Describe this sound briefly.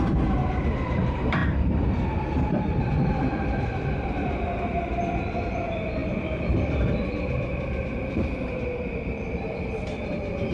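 Inside a JR Yamanote Line E235-series electric train braking into a station: the traction motor whine falls slowly in pitch as the train slows.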